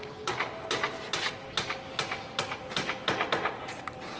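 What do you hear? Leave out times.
Footsteps.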